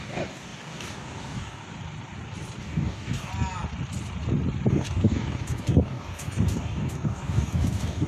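Low steady rumble of the ship on open water. From about two and a half seconds in, louder irregular wind buffeting on the microphone takes over.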